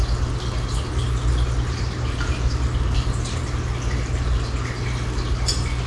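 Aquarium water bubbling and trickling, with many small irregular pops and drips, over a steady low hum from the tank's pump or filter.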